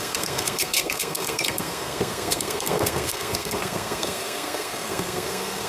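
Steel spade cutting and scraping into soil and turf around a flat grave marker: a quick run of sharp scrapes and clicks, then a few more a little later. Near the end a faint engine hum rises and falls in pitch.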